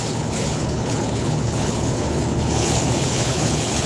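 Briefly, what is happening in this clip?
Crushed malt being poured from a bag into the mash water of an electric all-in-one brewing system, a steady rushing hiss that swells and eases as the grain flows, over a low steady hum.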